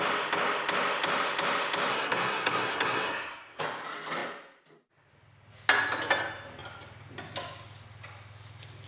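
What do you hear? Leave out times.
A hammer taps quickly and evenly on the edge of a thin steel oven panel held over a steel vise, flattening and folding the sheet metal.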